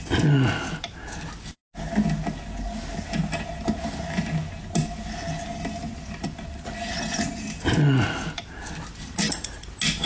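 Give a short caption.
Bottoming tap being turned by hand with a tap wrench, cutting threads deeper into a cast-iron Atomic 4 engine block.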